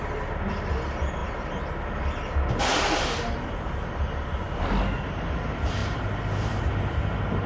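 Coach bus diesel engine running with a steady low rumble, with a loud burst of air-brake hiss about two and a half seconds in and shorter, softer hisses later.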